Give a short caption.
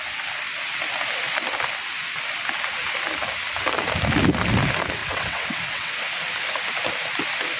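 Heavy rain falling in a steady, dense hiss.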